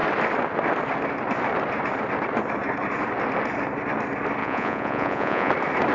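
Steady wind noise buffeting the microphone of an action camera on a moving motorcycle, with the bike's engine running underneath at cruising speed.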